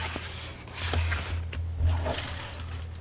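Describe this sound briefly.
Plastic lunchbox containers being handled and set down on a table.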